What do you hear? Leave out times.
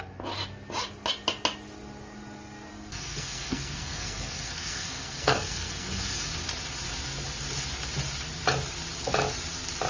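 Chopped onion pushed from a plastic cutting board into a non-stick frying pan with a few sharp taps.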